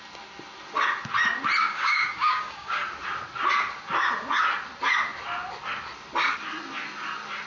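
Golden retriever puppy giving a run of short, high-pitched yips and whimpers, about two a second, starting about half a second in and stopping shortly before the end.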